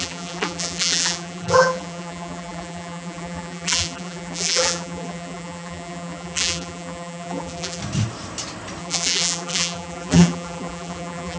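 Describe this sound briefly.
Irregular sharp snaps and plastic knocks, about twenty of them, as a relay is desoldered from an air-conditioner fan control board: a spring-loaded desoldering pump firing and the plastic-framed board being handled on the bench.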